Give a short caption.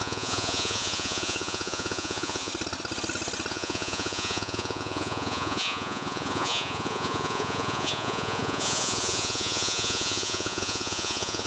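Engine-driven homemade circular sawmill running steadily while its blade rips a mahogany log lengthwise.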